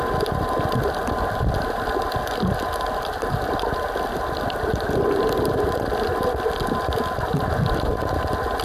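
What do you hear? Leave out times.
Muffled underwater sound picked up by a waterproof compact camera's built-in microphone: a steady low rumble with a faint even hum and irregular dull thumps from water moving against the camera.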